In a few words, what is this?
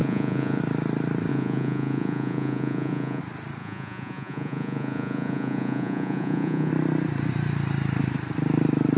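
motorcycle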